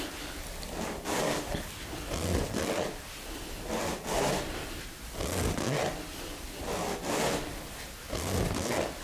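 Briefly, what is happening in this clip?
Smovey swing rings being swung around the body.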